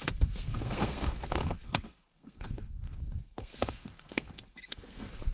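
A string of knocks and thumps from gear being handled in an inflatable boat, over a low rumble, with a brief lull a little past one and a half seconds in.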